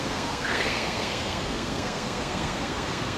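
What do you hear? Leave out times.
Tall mountain waterfall.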